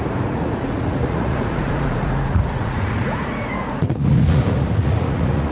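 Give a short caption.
Aerial fireworks shells bursting.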